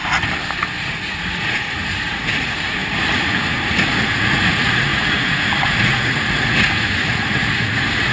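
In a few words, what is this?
boat water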